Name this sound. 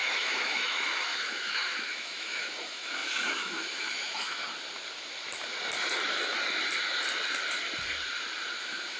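sea surf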